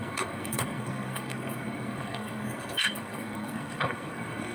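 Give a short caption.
A spatula scraping and knocking against a metal pot as chicken masala is stirred, with a few short sharp clacks.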